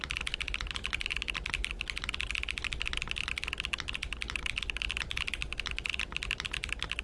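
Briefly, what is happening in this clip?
Rapid, steady typing on a MonsGeek M3 TKL mechanical keyboard with Akko V3 Cream Yellow Pro linear switches, a polycarbonate plate and case foams: a dense, even stream of keystrokes on the clackier side.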